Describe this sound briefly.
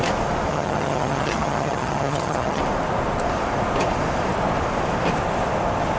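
Steady road and tyre noise inside a car's cabin at freeway speed on a wet road.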